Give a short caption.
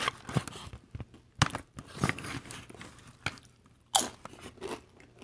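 A person chewing and crunching tortilla chips loaded with cheese, salsa and meat. The crunches are crisp and irregular.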